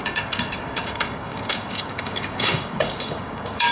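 Small clicks and taps of a syringe, vaccine vial and plastic packaging being nudged and handled on a glass tabletop, with one sharper, ringing clink near the end.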